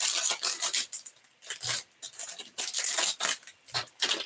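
Plastic wrapper of a trading-card pack being torn open and crinkled by hand, a run of short, irregular rips and rustles.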